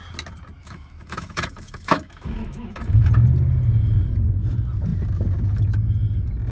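Keys rattling with a few sharp clicks, then a car engine starts about two and a half seconds in and runs steadily.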